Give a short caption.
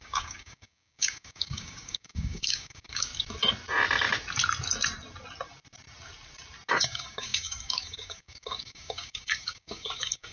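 Close-miked wet mouth sounds of eating boiled artichoke leaves: the leaves scraped between the teeth and chewed, heard as irregular short smacks and clicks with brief pauses.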